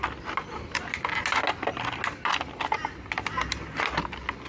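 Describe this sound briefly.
Fingers tapping and handling a cardboard box and its plastic insert: a quick, irregular run of light clicks and taps.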